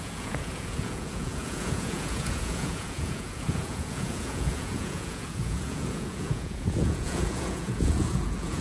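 Hurricane-force wind blowing hard in gusts, buffeting the microphone with a low, noisy rush; the gusts get louder in the last few seconds.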